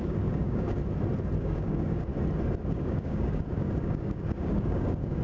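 Steady road and engine noise of a car driving on a highway, heard inside the cabin.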